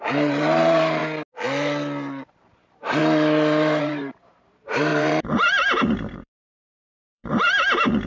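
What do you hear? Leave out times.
Several long, low, drawn-out calls from a large animal.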